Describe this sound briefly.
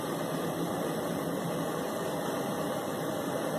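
Oil sizzling steadily in a frying pan as shami kababs shallow-fry.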